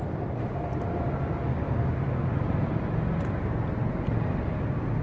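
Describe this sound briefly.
Steady low rumble of distant motor noise.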